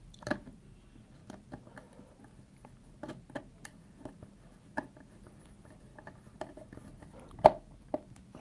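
A brass threaded insert being driven into a wooden bulkhead with a flat-blade screwdriver: scattered small, irregular clicks and scrapes as the tool turns and shifts, with one sharper knock near the end.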